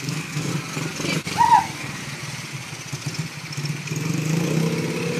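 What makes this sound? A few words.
motorcycle engine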